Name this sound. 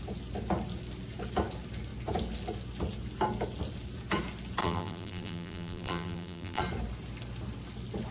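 spoon stirring pan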